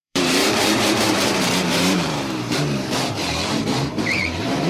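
Car engine revving hard again and again for a burnout, its pitch climbing and dropping, coming in abruptly after a moment of silence. A brief high squeal, typical of spinning tyres, comes in about four seconds in.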